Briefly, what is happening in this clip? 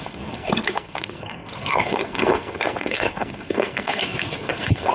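Biting and chewing through a shell-on crustacean, with many sharp, irregular crunches and crackles of shell.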